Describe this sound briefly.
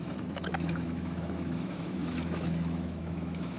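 Boat outboard motor idling steadily under wind and water noise.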